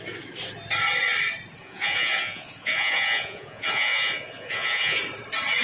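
Metal spatula knocking and scraping in a wok, about once a second, with a clanging ring on each stroke.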